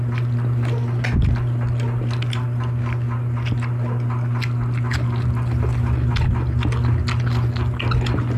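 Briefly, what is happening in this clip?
Close-up mukbang eating sounds: several people chewing and smacking their lips on barbecue skewers and kinilaw, a steady run of small wet clicks over a constant low hum.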